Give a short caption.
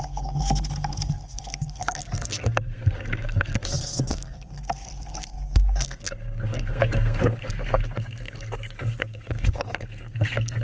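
Lake waves sloshing and gurgling around a capsized Sabot sailing dinghy, with many small knocks of water against the hull and camera, over a steady low rumble of wind on the microphone.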